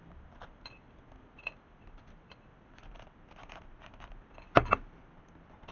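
Toasted baguette cubes dropped by hand into a ceramic baking dish of meatballs and tomatoes: scattered light clicks and taps, with one sharper knock a little past halfway.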